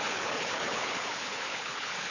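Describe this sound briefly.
Ocean surf.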